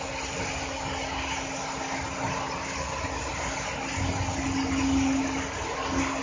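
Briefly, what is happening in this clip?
Steady industrial machinery drone in an offshore pipeline welding station, with a constant low hum and a hiss over it.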